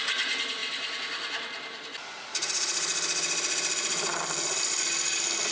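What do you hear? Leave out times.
Wood lathe spinning a resin-and-hardwood-block bowl blank while a hand-held turning tool cuts its bottom to make the chuck recess: a continuous scraping hiss of cutting.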